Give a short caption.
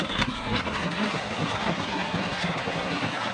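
A child's battery-powered ride-on toy utility vehicle with a load of firewood in its tipper bed, driving over gravel.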